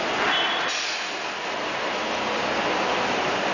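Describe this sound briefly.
Drum filling line running: a loud, steady mechanical rushing noise.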